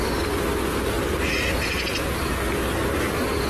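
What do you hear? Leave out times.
Wild birds calling.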